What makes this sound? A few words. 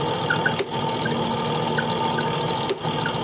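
lathe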